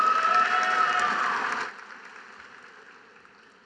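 Audience clapping with one long held cheer over it, strong for about two seconds and then dying away.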